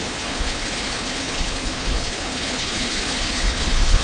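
Steady hiss of escaping steam from the standing steam tank locomotive Twizell, with a brief low rumble near the end.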